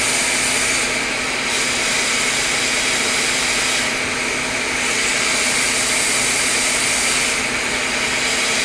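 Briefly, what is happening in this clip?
Quick 861DW hot-air rework station blowing a steady hiss of air with a faint hum under it, reflowing a small chip onto a logic board.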